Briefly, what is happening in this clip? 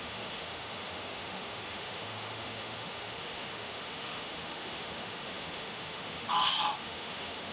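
Steady rush of a waterfall.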